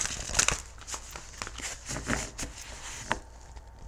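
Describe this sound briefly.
Oracle cards being handled.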